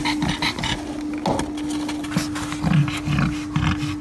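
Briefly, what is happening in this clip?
Pregnant black pug panting quickly and rhythmically in labour, over a steady low hum.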